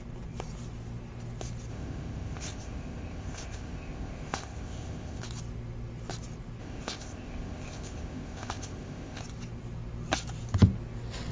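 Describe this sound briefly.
Stiff trading cards being slid and flipped through a stack by hand: scattered faint clicks and flicks of card edges over a steady low hum.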